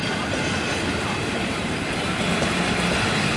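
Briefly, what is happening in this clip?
A passenger train running, heard from inside a carriage.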